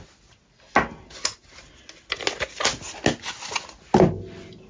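Plastic ink pad case being handled on a craft table: a series of light clicks and taps, with a sharp, louder snap near the end.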